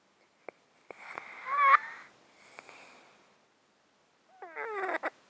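A sleeping cat breathing through a blocked, snotty nose: a noisy breath with a wavering nasal whistle about one and a half seconds in, a softer breath after it, then a short run of quick rattly squeaks near the end. The congestion comes from a long-standing illness that keeps the cat snotty.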